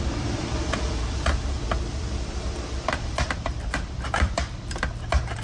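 Clicks and light metallic knocks of a hand tool working at a stuck piston in an Endless monoblock racing brake caliper. Only a few scattered clicks at first, then a quicker, uneven run of several a second from about halfway in.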